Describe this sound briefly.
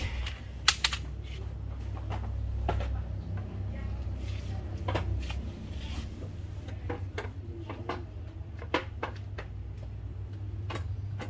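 Indoor shop ambience: a steady low rumble with scattered sharp clicks and knocks.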